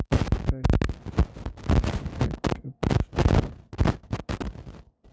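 A person's voice talking in short, harsh, distorted bursts with brief gaps between them, the words not made out.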